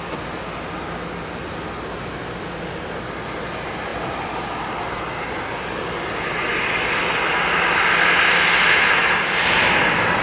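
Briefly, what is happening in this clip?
Business jet engines running.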